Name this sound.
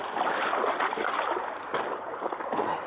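stream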